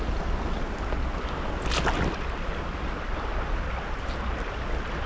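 Creek water running steadily over a shallow bed, with a single sharp click about two seconds in.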